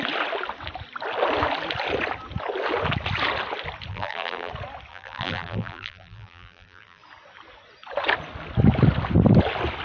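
Water sloshing and splashing in swells about every second and a half as someone wades through shallow reef-flat water at low tide. It stops for about two seconds after six seconds in, then comes back louder.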